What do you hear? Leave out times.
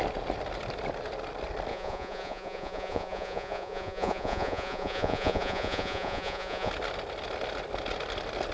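Bicycle being ridden along a tarmac road: steady tyre and road noise with a few sharp clicks.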